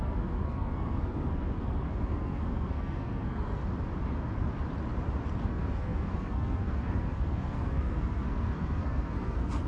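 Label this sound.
ambient rumble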